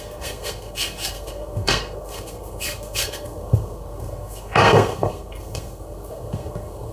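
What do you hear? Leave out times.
Kitchen knife cutting peeled mango on a wooden cutting board.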